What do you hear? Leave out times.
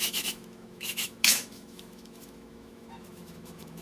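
Homemade drywall rasp, a strip of metal punched with nail holes, scraped back and forth along the cut edge of a gypsum board panel.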